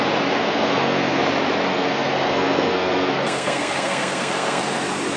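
Steady cockpit noise of a light aircraft in flight: the air-cooled six-cylinder Jabiru 3300 engine and propeller running under a hiss of wind. The sound turns brighter and hissier a little past halfway.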